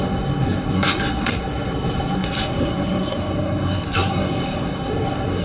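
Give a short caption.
Light clinks and knocks of garden pots and tools being handled, a few scattered strokes.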